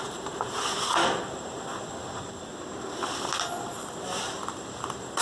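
A sheet of paper rustling and crinkling as a thin screwdriver tip is pushed through it to punch holes, with three short sharp clicks.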